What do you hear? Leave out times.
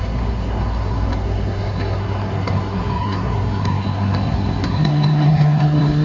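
Stable Micro Systems texture analyser running a penetration test on a cornstarch pudding.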